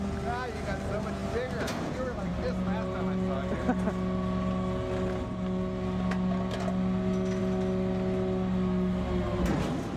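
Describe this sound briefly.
Packer cycle of a Pak-Mor rear-loader garbage body on a gasoline GMC C7500: the engine and hydraulics run steadily as the blade sweeps the hopper.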